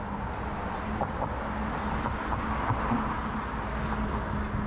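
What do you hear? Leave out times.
City street traffic heard from a bicycle.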